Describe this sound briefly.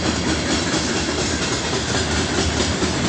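A 3ES5K 'Ermak' electric freight locomotive passing at speed.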